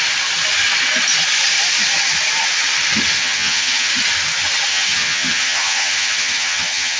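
Potatoes and cowpea beans frying with spices in oil in a steel kadhai: a steady sizzle, with the spatula stirring through the pan and giving soft knocks now and then.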